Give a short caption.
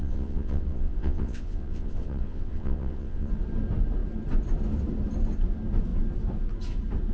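Light-rail tram running along its line, heard from inside the car: a steady low rumble of wheels on rails with occasional clicks.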